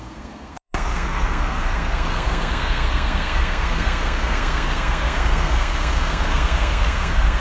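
Wind buffeting a handheld phone's microphone: a loud, steady, fluttering low rumble with a hiss above it. It starts suddenly about a second in, after a short quieter stretch.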